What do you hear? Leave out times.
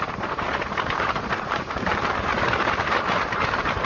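Moving passenger train heard from an open coach door: steady rumble of the wheels on the rails, with rushing air buffeting the microphone.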